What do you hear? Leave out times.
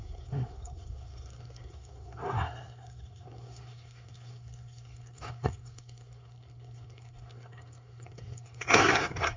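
Leftover standing water draining out of a freshly cut PVC water line and splashing onto rags, in spells rather than a steady flow.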